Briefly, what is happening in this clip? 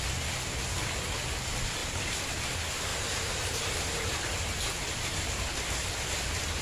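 Steady rain falling on a tiled courtyard, an even hiss of drops.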